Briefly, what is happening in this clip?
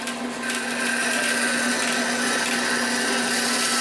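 Bandsaw running with its blade cutting through wood.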